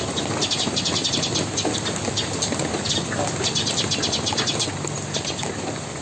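Cat chewing a piece of food, in quick runs of small clicking bites, over a faint steady background hiss.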